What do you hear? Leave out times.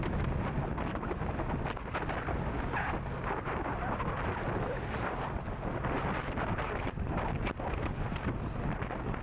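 Strong typhoon wind, a loud steady rush with heavy low rumble from gusts buffeting the microphone.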